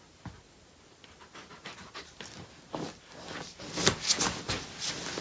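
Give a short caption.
Wolf dog rooting around in a quilt on a bed.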